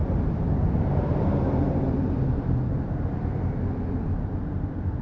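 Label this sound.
vehicle engine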